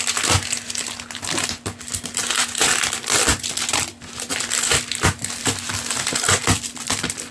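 Plastic multipack wrapping and trading-card packs crinkling and rustling, with irregular sharp crackles and clicks, as the packs are pulled off the cardboard backing board.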